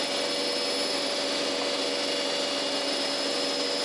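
Steady background hum and hiss with a few constant tones running through it, unchanging throughout; nothing else stands out.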